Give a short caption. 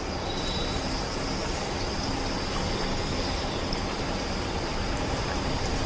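Samosas deep-frying in hot oil in a kadai: a steady sizzle and bubbling with small scattered crackles.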